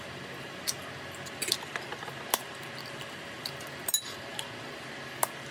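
Eggs being cracked against the rim of a bowl: sharp taps and shell cracks about once a second over a steady low hiss.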